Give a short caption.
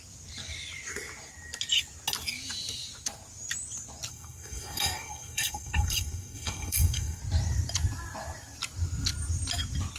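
Spoon and fork clinking and scraping against a plate while eating, a handful of sharp separate clinks at irregular intervals.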